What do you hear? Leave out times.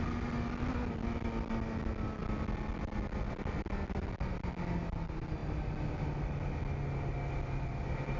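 Superbike engine running hard under the rider, its revs climbing and dropping again and again through gear changes and corners, over a steady rush of wind noise.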